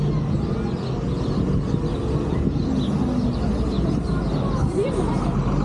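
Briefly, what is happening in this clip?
Street traffic: cars and city buses running with a steady low engine hum, mixed with people's voices.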